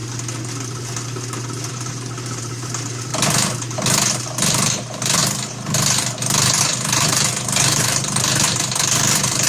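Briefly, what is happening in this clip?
Atlas horizontal milling machine running in back gear with a steady hum.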